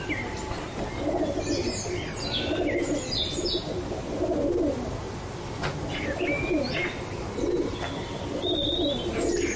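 Doves cooing over and over in low tones, with small songbirds chirping and twittering at a higher pitch; a single sharp click about five and a half seconds in.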